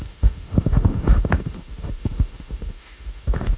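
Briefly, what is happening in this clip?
Handling noise from a handheld microphone as it is passed between two presenters: irregular low thumps and knocks picked up by the mic itself.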